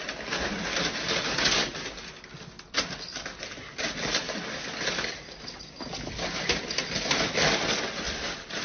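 Paper wrapping crinkling, rustling and tearing in uneven rustles as a small pet thrashes about inside it, with a sharper crackle about three seconds in.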